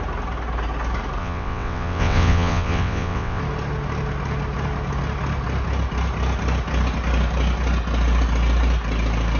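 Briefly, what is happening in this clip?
International TD9 crawler's four-cylinder gas-start diesel engine running after a complete overhaul.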